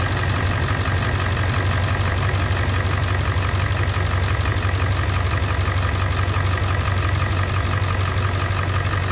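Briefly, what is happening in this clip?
International T444E V8 turbodiesel idling steadily after a warm-up, with a low drone and a steady higher whine above it. The oil filler cap is being unscrewed for a blow-by check.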